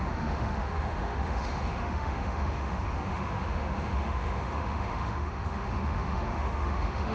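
A few short bird calls from bantam chickens near the end, over a steady low rumbling background noise.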